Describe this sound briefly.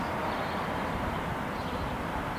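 Airbus A320's IAE V2500 jet engines at taxi power, a steady rush of noise with a faint whine, slowly getting a little quieter.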